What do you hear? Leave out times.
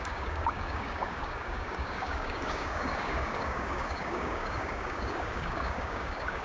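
River current flowing over a shallow bed, a steady rush of water with a low wind rumble on the microphone.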